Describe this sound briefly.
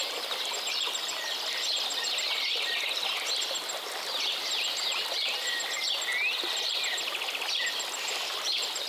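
A chorus of small birds chirping and singing continuously, with many quick overlapping calls, over a soft steady hiss.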